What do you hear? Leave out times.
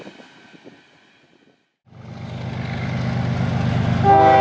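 Freight train's covered hopper cars rolling past with wheels clacking.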